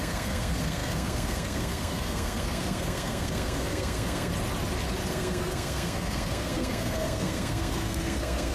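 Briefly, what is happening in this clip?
Steady running and trickling of swimming-pool water, an even low hiss without breaks, with faint distant voices now and then.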